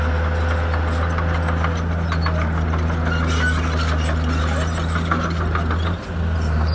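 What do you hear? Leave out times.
Bulldozer's heavy diesel engine running hard as a steady deep drone.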